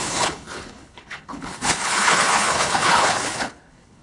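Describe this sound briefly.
Steel notched trowel scraping through a bed of thinset mortar on a subfloor, combing it into uniform ridges.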